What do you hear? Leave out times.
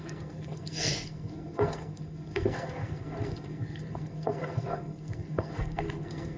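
Wooden spoon stirring thick chicken rice porridge in a nonstick pan, with scattered knocks of the spoon against the pan and two short hissing scrapes, over a steady low hum.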